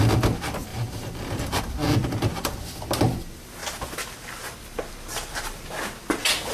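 Handling noises as plastic pipe fittings are pressed onto a dust collector's cyclone inlet: rubbing and several light knocks and clicks, the sharpest about two and a half and six seconds in.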